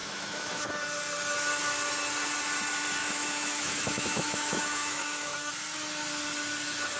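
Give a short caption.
Small power grinder running against a car's sheet-metal tailgate, grinding off paint and metal with a steady hissing whine.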